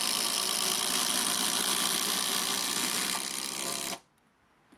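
Cordless impact drivers, among them the HiKOKI WH36DC 36 V triple-hammer, hammering steadily as they drive 100 mm 14-gauge galvanized batten screws into timber. The hammering stops abruptly about four seconds in as the screws seat.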